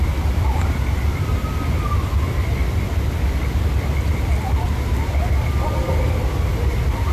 Soundscapes > Nature
Frogs, coyotes, dogs full moon 02/15/2022
Frogs and dogs and coyotes- perfect full moon night
dogs, field-recording, coyotes-full-moon